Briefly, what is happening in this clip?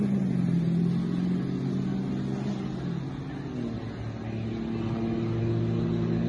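Pickup truck engine at full throttle on a drag-strip pass, heard from the grandstand as it pulls away down the track.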